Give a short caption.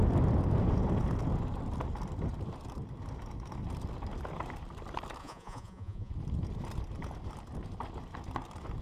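Mountain bike ridden fast down a rocky dirt trail, heard from a camera on the rider: a heavy rush of wind on the microphone and tyres on dirt and stones, broken by frequent sharp knocks and rattles from the bike.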